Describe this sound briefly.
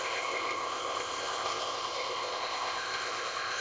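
Benchtop band saw running and cutting lengthwise through a wooden block.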